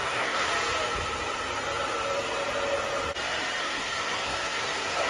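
Handheld hair dryer switched on and running steadily: an even rushing of air with a faint motor whine underneath.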